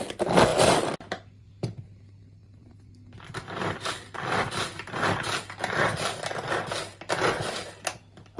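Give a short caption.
Manual pull-cord food chopper chopping onion.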